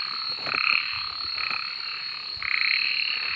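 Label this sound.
frog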